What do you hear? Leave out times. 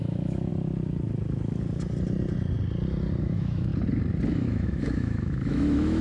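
Motorcycle engine running at low speed through soft sand.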